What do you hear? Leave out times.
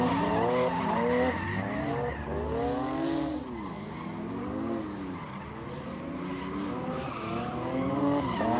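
A car doing donuts: its engine revs up and down again and again while the tires squeal and skid.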